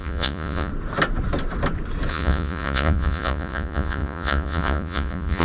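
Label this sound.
bolts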